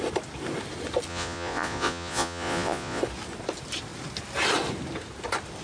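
Calf suckling at a cow's udder: faint wet smacking clicks, irregular, about two a second, with a short louder rush of noise about five seconds in.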